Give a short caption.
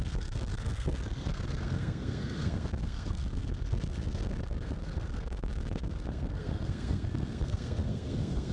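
Wind rushing and buffeting over the microphone of a skateboarder riding fast downhill: a steady low rumble.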